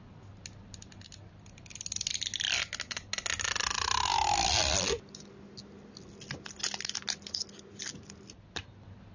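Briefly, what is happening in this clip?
Hands handling a Sephora kohl eyeliner pencil and its packaging: scattered small clicks.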